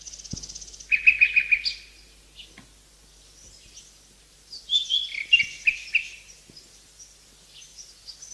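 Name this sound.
bird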